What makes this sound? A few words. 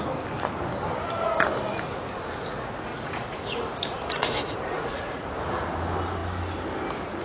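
bird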